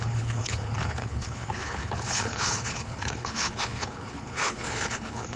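Straight edge of a dive knife slicing through a strip of paper in several short strokes, clustered around the middle: a paper-cutting test of the blade's sharpness.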